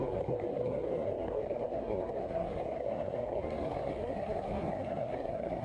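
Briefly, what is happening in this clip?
Motorcycle engine running at road speed with a steady rush of wind noise.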